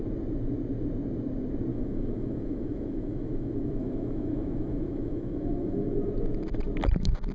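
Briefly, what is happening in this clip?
Pool water heard through a camera at the waterline: a muffled low rumble.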